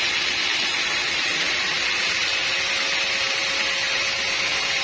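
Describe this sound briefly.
Sawmill saw running steadily through a large teak log, an even, unchanging hiss of blade cutting wood.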